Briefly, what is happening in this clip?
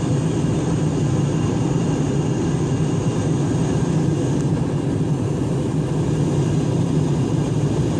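Steady cabin noise of an airliner in flight: engines and rushing air make an even, loud, low drone with faint steady tones above it.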